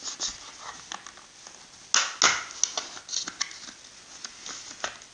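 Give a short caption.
Plastic shell of a power bank being prised apart by hand: faint handling with scattered sharp plastic clicks.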